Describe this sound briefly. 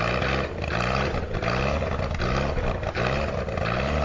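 Viking aircraft engine running on its first start, driving the propeller.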